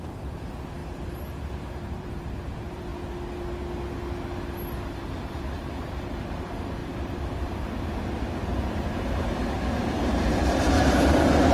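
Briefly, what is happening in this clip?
Diesel freight locomotives approaching with a steady low engine rumble that slowly grows.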